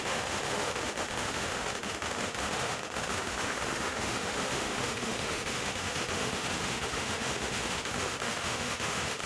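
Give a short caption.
A long hanging string of firecrackers going off in a continuous, rapid crackle of bangs.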